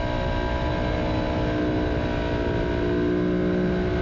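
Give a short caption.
Ducati superbike's 90-degree V-twin engine heard on board, pulling up through the revs and dropping in pitch at each of several gear changes as the bike laps the circuit, with wind rush over the bike.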